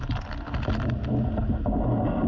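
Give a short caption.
Heavy rain and gusting wind on a GoPro 8 strapped in a tree: a loud rumble of wind buffeting the microphone, with a spatter of raindrops striking the camera.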